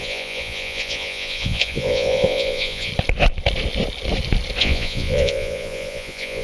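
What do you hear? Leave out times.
Water sloshing and gurgling, muffled as heard by an underwater camera, with frequent dull knocks from the camera being handled against the swimmer.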